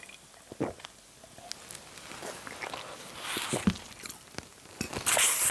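A man drinking water from a glass: faint swallows and small mouth clicks, spread out and irregular.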